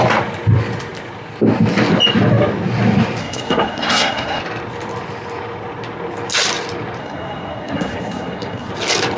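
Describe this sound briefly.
Scattered soft knocks and clicks at uneven intervals, handling noise rather than playing.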